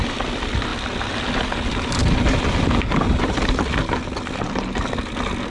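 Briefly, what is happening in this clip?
Motobecane HAL Boost Eagle mountain bike riding over loose rock: tyres crunching on the gravel, with a steady run of clicks and rattles from the bike and a low rumble underneath.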